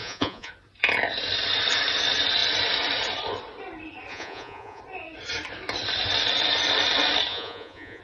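Steady hiss of air drawn through a single-coil vape and of vapour blown out, in two long stretches: one starting about half a second in, the other from about five and a half seconds in.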